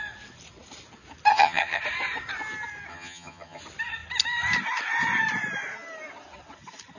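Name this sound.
rooster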